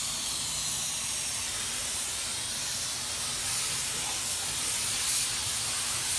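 Cheap Harbor Freight gravity-feed paint spray gun spraying paint onto a car door, a steady high air hiss as the trigger is held.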